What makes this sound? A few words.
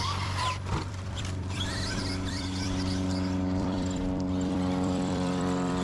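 engine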